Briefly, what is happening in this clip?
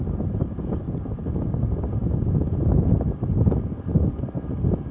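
Wind buffeting the microphone of a camera riding on a moving recumbent bicycle.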